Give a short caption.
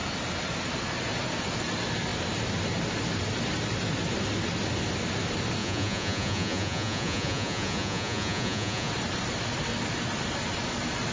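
Rice mill machinery running: a loud, steady mechanical din of motors and grain shaking through the sorting trays, without a break.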